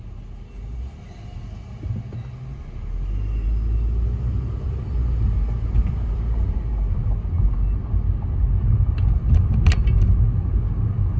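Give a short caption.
Car idling at a stop light, heard from inside the cabin as a steady low rumble.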